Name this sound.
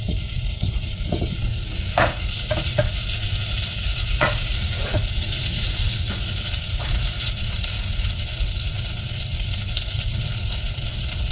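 sizzling butter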